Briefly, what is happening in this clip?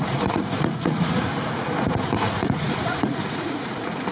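Fireworks display.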